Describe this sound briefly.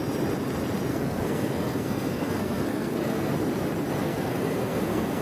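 Onboard sound of a Mini Talon RC plane in flight: a steady rush of wind and the spinning propeller driven by its Sunnysky 2216 brushless electric motor.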